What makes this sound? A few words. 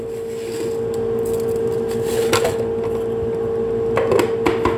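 food chopper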